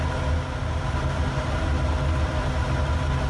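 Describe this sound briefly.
Steady low mechanical hum with a few constant higher tones above it, unchanging throughout.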